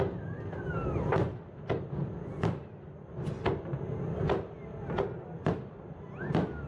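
Fireworks finale: aerial shells bursting in quick succession, about a dozen sharp bangs roughly one every half second to a second, with a few high gliding tones between them.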